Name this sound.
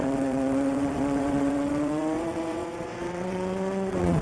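dirt bike engine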